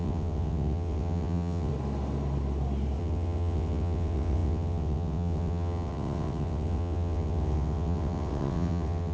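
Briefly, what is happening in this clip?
Cabin drone of a de Havilland Canada Dash 8-100's twin turboprops and propellers during the climb after takeoff.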